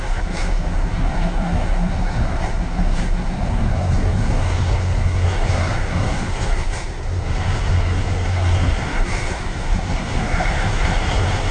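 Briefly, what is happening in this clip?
IC CE200 school bus with a Navistar VT365 V8 turbodiesel, cruising at steady speed, heard from the driver's seat: a steady low engine drone with road noise and a few brief knocks.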